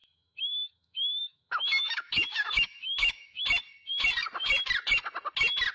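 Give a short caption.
A pair of grey francolins calling in duet: a few rising notes.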